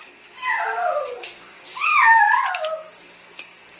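Two drawn-out calls from a pet animal, each sliding down in pitch, the first starting about half a second in and the second, which wavers as it falls, about two seconds in.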